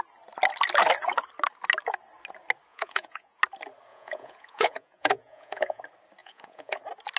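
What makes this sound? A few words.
water splashing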